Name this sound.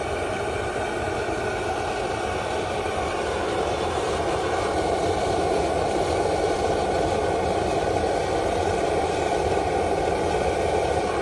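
gas burner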